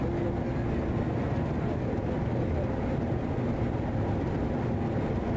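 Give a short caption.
Steady rumble of a ship's engines and deck machinery running, with a faint hum over it.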